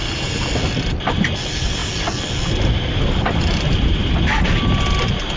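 Steady low rumble of a boat's outboard motor with wind noise, broken by a few sharp clicks and knocks and a brief squeak near the end.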